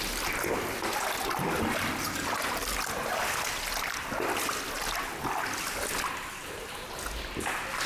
Neufchef, France - Walking in the underground mine
Walking into the underground mine. There's a very strong lack of oxygen in this interesting place. It's difficult for me. At the end of the recording, I'm walking in a ultra-thick layer of calcite.
Ranguevaux, France, October 2016